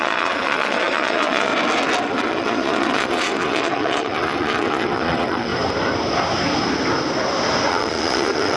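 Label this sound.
jet engine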